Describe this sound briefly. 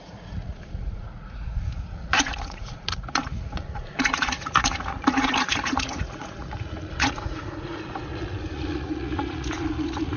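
Water trickling and dripping from a freshly pulled yabby net.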